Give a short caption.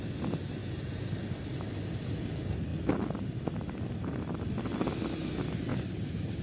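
Steady low rumble of motor traffic.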